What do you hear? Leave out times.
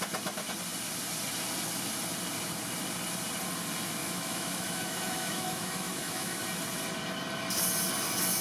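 Case steam traction engine running, belted to a circular sawmill, with steam hiss and mill machinery noise.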